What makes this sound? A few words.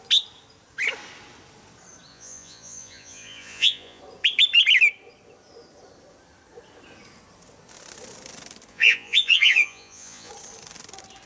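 bulbul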